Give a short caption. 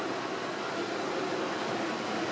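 Rubber-tyred Paris Métro Line 1 train running through a tunnel, heard from inside the front car as a steady, even rumble and hiss.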